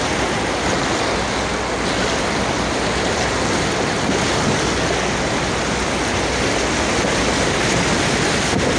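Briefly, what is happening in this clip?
Muddy floodwater rushing over a dirt road: a steady, even sound of running water.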